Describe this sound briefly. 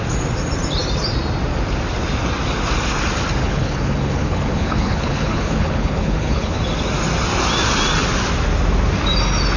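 Steady outdoor sea ambience: wind rumbling on the microphone.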